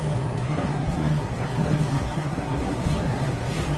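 Inside a Sanyo Electric Railway train car under way: a steady rumble of the train running on the rails, with a thin steady whine above it and a short click near the end.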